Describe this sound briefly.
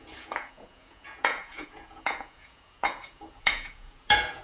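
A wooden spatula knocks and scrapes against a bowl and the pot as diced red onion is pushed into the cooking pot.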